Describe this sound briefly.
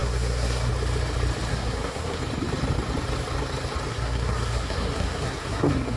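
A loader tractor's engine running steadily while working its loader hydraulics to lift a backhoe's boom.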